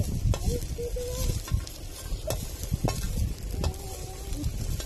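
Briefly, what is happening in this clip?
A metal ladle stirring, scraping and clicking against a steel pot while shallots, garlic and whole spices sizzle in hot oil.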